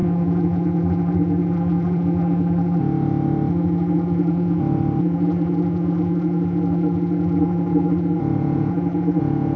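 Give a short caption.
Boeing 777-200ER's GE90 turbofan engines running at climb power, heard inside the cabin from a window seat: a steady loud drone with several constant humming tones that does not change.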